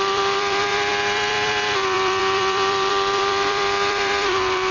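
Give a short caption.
A Formula 1000 race car's 1000 cc motorcycle engine running at high revs through a lap. Its pitch holds high on the straights with brief breaks at the gear changes. The pitch drops and climbs back as the car slows for corners.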